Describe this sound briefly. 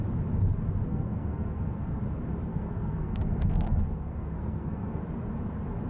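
Car driving in city traffic.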